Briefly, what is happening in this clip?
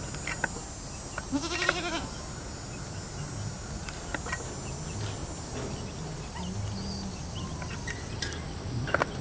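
Farmyard animal calls.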